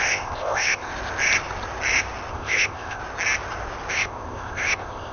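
A person's footsteps crunching across grass at a steady walking pace, about three steps every two seconds, over a low rumble.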